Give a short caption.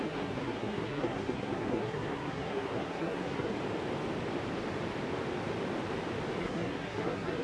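Ocean surf breaking along a beach, heard as a continuous, steady rushing roar.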